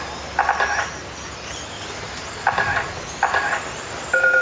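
Radio-controlled race cars running laps on a dirt oval, their motors giving faint high whines that glide up and down in pitch. Short pitched beeps repeat about every second, with a longer held beep near the end.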